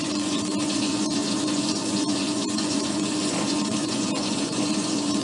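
Hotpoint Aquarius WMA54 washing machine on its final spin cycle with the drum not turning: a steady hum with a constant sound of running water. The owner suspects worn motor brushes or a failed motor.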